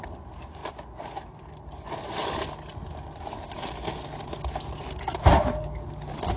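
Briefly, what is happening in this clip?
Groceries being loaded into a car's trunk: tote bags rustling and bags and boxes being set down and shifted close by.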